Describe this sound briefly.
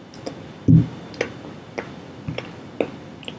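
Irregular soft clicks and taps of hands striking each other while signing, about a dozen in all.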